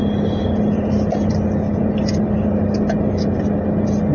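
Steady low hum of a car cabin, with one sharp click about a second in and a few faint ticks.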